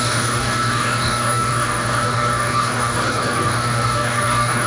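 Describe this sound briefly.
CNC milling machine running a carbide key cutter slowly through 316 stainless steel at about 700 RPM under flood coolant: a steady machine hum with several held tones and a constant hiss.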